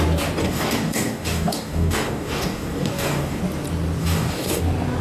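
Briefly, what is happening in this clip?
Close-up eating sounds of a person having a bowl of noodle soup: soft chewing and slurping with many small, irregular clicks as chopsticks and a metal spoon work in the bowl, over a low steady hum.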